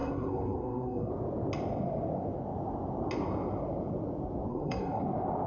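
Steady rumble of a moving vehicle heard from inside, with a sharp, ringing ping repeating at an even pace about every one and a half seconds.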